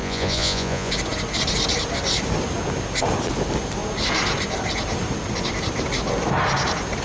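A marker pen scratching faintly across paper in many short strokes as a word is handwritten. There is one louder brief noise near the end.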